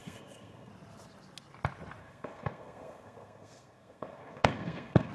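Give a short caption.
Fireworks exploding.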